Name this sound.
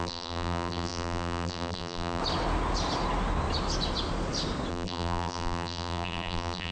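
sparrow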